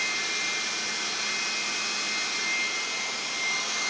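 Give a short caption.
PROMAKER PRO-SP400 400 W electric blower vacuum running at full speed in vacuum mode with its collection bag fitted, picking up wood shavings.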